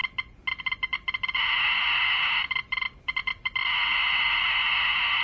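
Ludlum Model 2 rate meter's audio speaker clicking with the counts from a homemade alpha-beta-gamma scintillation probe as an americium-241 source is held to its window: irregular clicks and quick runs of clicks that twice merge into a steady buzz, the second time for about two seconds. The buzz is the alpha count rate from the americium-241 running so high that the meter pegs.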